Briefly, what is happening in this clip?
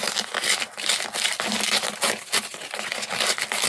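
Corrugated cardboard shipping box being torn open by hand, cardboard ripping and crumpling in long stretches of rustle.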